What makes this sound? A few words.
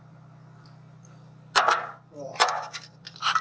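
metal clatter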